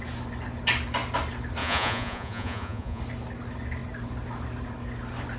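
Juvenile Nile monitor lizard chewing a toad: a few sharp wet clicks about half a second in, then a short crunching rustle about one and a half seconds in, over a steady low hum.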